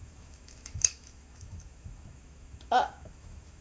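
Small plastic clicks from a Rubik's cube as its last pieces are pushed back into place and the faces are turned, with a sharper click about a second in. A brief louder sound comes about three seconds in.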